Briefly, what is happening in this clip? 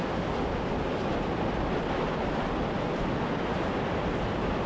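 Steady wash of small surf breaking on a shallow sandy beach, with a low rumble of wind on the microphone.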